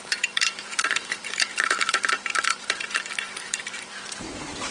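Rapid, irregular light metallic clicks and clinks as fingers work the old toothed rubber drive belt off the pulleys inside an open Bolex M8 8mm film projector mechanism, thinning out near the end.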